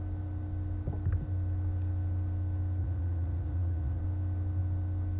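Steady low electrical hum on the recording, with a faint brief noise about a second in.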